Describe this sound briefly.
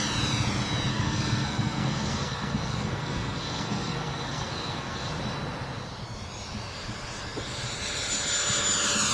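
80 mm electric ducted fan of a Freewing Mirage 2000 model jet whining at high throttle.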